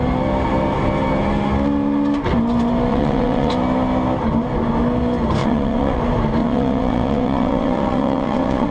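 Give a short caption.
Toyota Corolla GT rally car's engine heard from inside the cabin, running hard at high revs. Its pitch holds steady.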